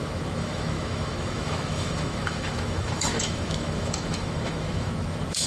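A few faint clinks and taps of gear being handled and carried, over a steady room hiss, then one sharp loud click near the end.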